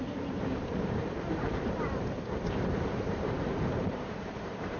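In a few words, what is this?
wind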